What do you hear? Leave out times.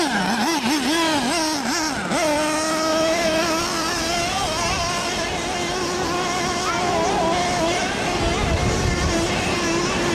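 Nitro RC buggy's small two-stroke glow engine revving up and down as it is driven, its pitch rising and falling over and over.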